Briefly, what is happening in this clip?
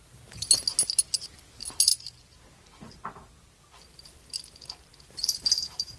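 Cats moving about.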